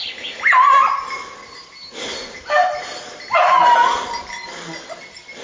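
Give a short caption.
Beagle baying on a hare's trail.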